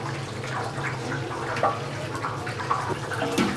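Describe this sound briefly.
Battered mushroom tempura frying in a large pot of oil.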